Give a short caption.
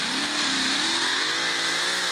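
Supercharged engine of a super modified two-wheel-drive pulling truck at full throttle under load from the sled.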